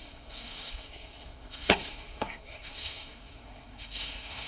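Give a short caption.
Long-handled garden tool scraping and digging in dry soil in repeated strokes.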